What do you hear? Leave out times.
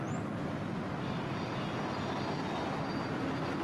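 Steady road traffic noise: vehicle engines and road rumble in an even wash, with no single event standing out.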